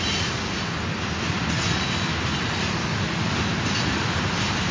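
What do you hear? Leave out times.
Freight train tank cars and flatcars rolling past.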